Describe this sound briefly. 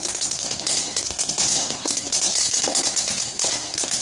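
Ground firework fountain spraying sparks, with dense, rapid crackling over a steady hiss.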